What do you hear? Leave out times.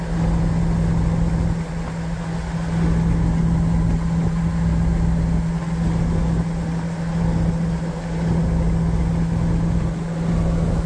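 Inside a vehicle's cabin at steady highway cruise: a constant low engine and exhaust drone with road and wind noise, unchanging throughout.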